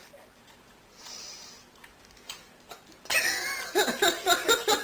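A dog licking and smacking at sticky peanut butter, with short wet clicks of the tongue and jaws. About three seconds in, a loud run of pitched vocal sounds starts, rising and falling in pitch.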